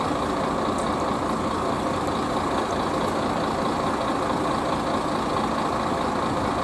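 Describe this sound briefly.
Heavy diesel trucks idling with a steady hum.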